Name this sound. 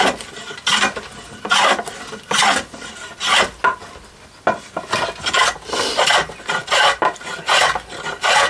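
hand plane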